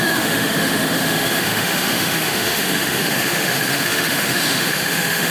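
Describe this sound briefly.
Vehicle engine running steadily, heard from inside the cab as a low, even hum with a faint steady whine.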